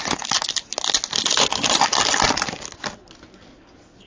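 A foil trading-card pack being torn open, the wrapper crinkling and crackling densely for about three seconds before stopping.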